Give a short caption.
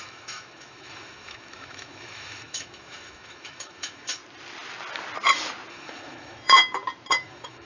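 Wood fire crackling and popping inside a Firebox folding steel stove.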